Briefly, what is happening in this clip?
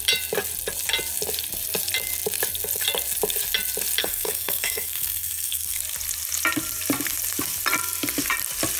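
Green chillies and spices frying in hot oil in an electric rice cooker's pot, stirred with a wooden spatula: many sharp crackles and pops over a sizzle.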